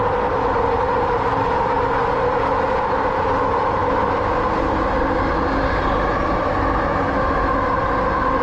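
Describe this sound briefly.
Kelana Jaya line LRT train running between stations, heard from inside the car: a steady rumble with several held whining tones that drift slowly in pitch as the speed changes.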